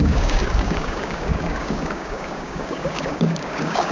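River current rushing and lapping around a drifting kayak, with wind gusting on the microphone through about the first second and a half, after which a quieter, steady rush of water remains.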